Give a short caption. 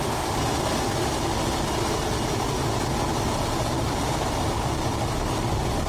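Steady roar of rushing air and jet engine noise inside a Boeing 737's open main wheel well during the takeoff climb.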